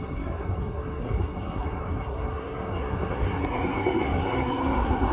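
Twin-engine jet airliner on final approach with its landing gear down: a steady jet engine rumble with a faint high whine, growing steadily louder as the aircraft comes closer.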